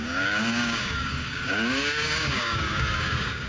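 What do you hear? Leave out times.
Two-stroke 250 cc KTM enduro dirt bike engine being ridden on a trail, its pitch rising and falling with about four bursts of throttle, over the rattle of the bike on rough ground.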